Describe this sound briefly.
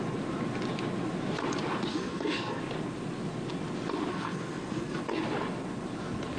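Tennis rally.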